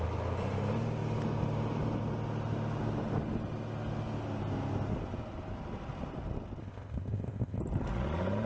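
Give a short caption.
International 686 tractor's 310 six-cylinder diesel engine running steadily at low speed.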